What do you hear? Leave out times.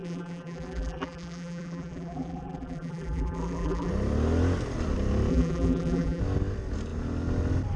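Motorcycle engine heard from the rider's seat under a constant low rush of wind and road noise.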